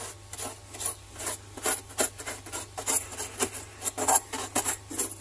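Paintbrush bristles dabbing and scrubbing paint onto a rough, lumpy model mountain: a run of faint scratchy strokes, about two or three a second, starting about half a second in.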